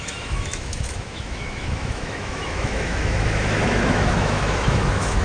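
Outdoor noise: a low rumble like wind on the microphone, with a rushing hiss that swells from about two and a half seconds in.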